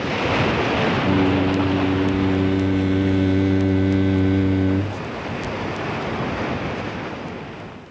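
A low horn blast held for about four seconds over a steady rushing noise that starts suddenly. The rushing noise fades away slowly after the horn stops.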